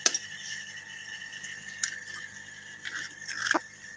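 Eggs being cracked over a glass bowl: a sharp tap of eggshell on the bowl's edge about a quarter second in, another click about two seconds in, then a short run of crackling shell near the end as the next egg is broken open.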